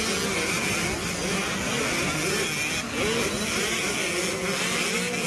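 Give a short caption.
Several youth motocross bikes' small two-stroke engines revving hard on the track, their pitches climbing and dropping over and over with throttle and gear changes.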